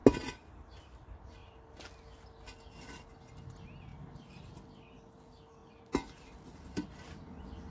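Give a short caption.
Concrete cinder blocks knocking and scraping against each other as they are shifted and set in place.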